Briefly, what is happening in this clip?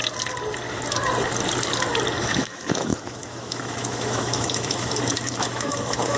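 Tap water running and splashing into a sink as a small puppy is washed under it, with scattered small splashes and drips.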